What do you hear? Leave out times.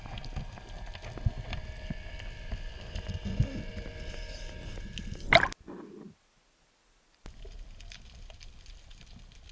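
Underwater sound picked up by a diver's camera.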